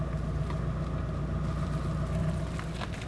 City of Chicago recycling bins - recycling on World Listening Day
World Listening Day, taking bags of recyclable waste out of car, tossing into large city dumpsters near Chicago Center for Green Technology, WLD
Chicago, IL, USA